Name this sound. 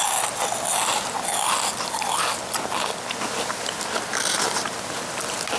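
snack chips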